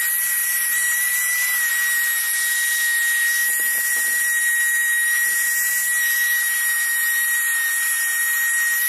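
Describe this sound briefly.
Ryobi P713 18-volt cordless handheld vacuum running steadily as its nozzle is worked over a carpeted car floor mat: a high motor whine over an airy hiss, the pitch wavering slightly now and then.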